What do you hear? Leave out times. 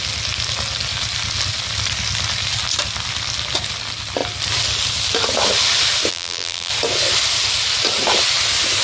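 Purple yam pieces frying and sizzling in an iron kadai, stirred with a metal ladle that scrapes and knocks against the pan a few times.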